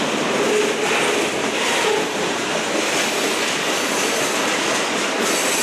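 Freight train cars rolling past: a steady rumble of steel wheels on rail with clatter at the rail joints, short faint wheel squeals, and a brief high-pitched screech near the end.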